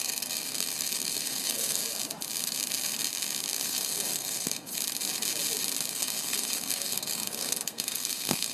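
Electric arc welding on steel plate: a steady, dense crackling hiss from the arc, with short breaks about three times.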